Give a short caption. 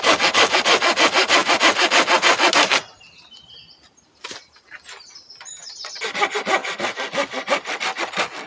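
Hand saw cutting through the overhanging ends of wooden rafter poles. It goes in three bouts of back-and-forth strokes.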